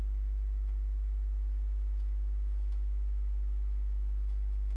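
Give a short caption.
A steady low hum, with a few faint clicks scattered through it.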